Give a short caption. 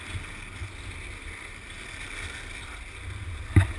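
Freebord wheels rolling on asphalt, a steady low rumble, with wind noise on the camera microphone.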